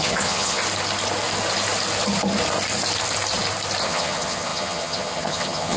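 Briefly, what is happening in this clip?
Raw potato fries sizzling hard in hot oil in a kadhai, freshly dropped in, the sizzle slowly dying down. A slotted spoon stirs them, with a few light knocks.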